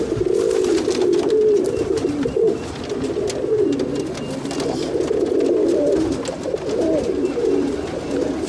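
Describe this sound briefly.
Several black tippler pigeons cooing continuously, their low calls overlapping without a break.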